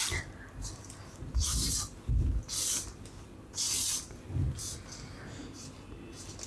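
Silicone spatula stirring dry lentil-and-spice powder in a steel bowl: a series of short scraping, swishing strokes about a second apart, with a couple of dull knocks against the bowl near the middle, dying away near the end.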